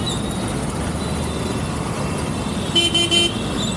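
Steady noise of dense road traffic from a moving motorcycle. A vehicle horn gives a short honk, broken once, about three seconds in.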